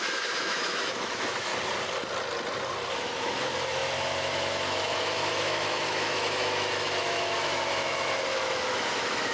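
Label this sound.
car engine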